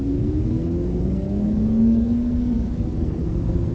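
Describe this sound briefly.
A distant motor vehicle's engine accelerating.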